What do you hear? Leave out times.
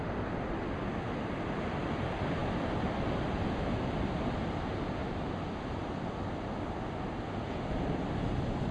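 Sea surf breaking and washing up a sandy beach: a steady, continuous rush of waves, with wind rumbling on the microphone.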